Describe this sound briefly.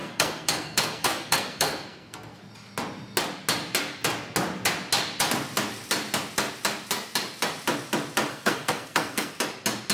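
Hammer and dolly working the steel rear quarter panel and wheel arch of a Mk2 Ford Escort.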